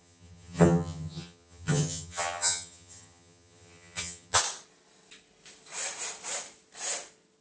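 Irregular knocks and clatters of tools and cabinet parts being handled, the loudest a thud a little over half a second in, with a brief metallic ring about two and a half seconds in.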